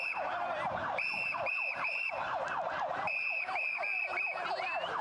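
Sirens in a rapid yelp, many quick falling sweeps overlapping, with a shrill whistle blown in groups of three or four short blasts about every two seconds.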